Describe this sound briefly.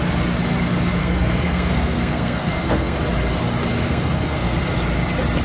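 Steady hum of running machinery, with a low drone that breaks off and returns several times and a faint steady high whine above it.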